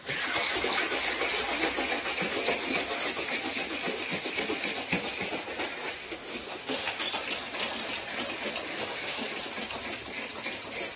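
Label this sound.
shaken jug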